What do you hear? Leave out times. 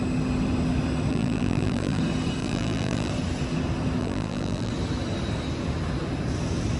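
ZXJ-919-A fiber stuffing machine running during a test: a steady, loud whir from its fan and motor, with a constant low hum underneath.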